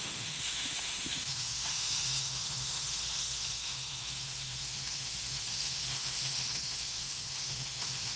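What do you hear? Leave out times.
Pieces of liver sizzling in hot ghee on a flat iron tawa, the water in the liver cooking off.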